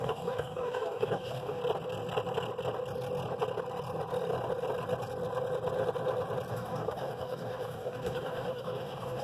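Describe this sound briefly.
Scroll saw running steadily, its reciprocating blade cutting rings out of a pine board.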